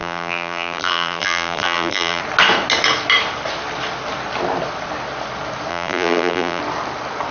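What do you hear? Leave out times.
Frying in a clay pot: hot oil sizzling steadily while shallots, garlic and curry leaves are dropped in by hand, and a ladle stirs them, clattering and scraping against the clay.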